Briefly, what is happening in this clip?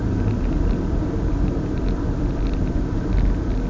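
Steady road noise from a vehicle-mounted camera moving along an asphalt road: tyre rumble and wind, with a faint droning hum that wavers in pitch. A couple of brief knocks stand out.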